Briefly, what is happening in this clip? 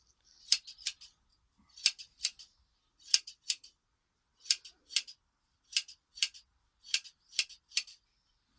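Large scissors snipping through a sheep's wool during hand shearing: crisp clicks in quick runs of two to four.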